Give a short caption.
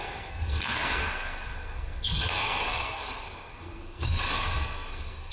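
A squash rally: the ball cracking off rackets and the court walls, each hit ringing in the enclosed court.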